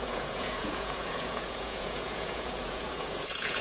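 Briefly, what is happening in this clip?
Red wine poured onto hot fried pork pieces in a multicooker bowl.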